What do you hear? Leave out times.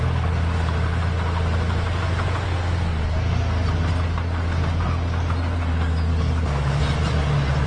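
Komatsu D51PX bulldozer's diesel engine running steadily under working load while pushing and spreading stone.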